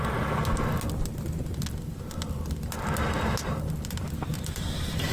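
Wood fire crackling in a small metal box wood stove, irregular sharp snaps over a low, steady rush as the newly lit fire gets going.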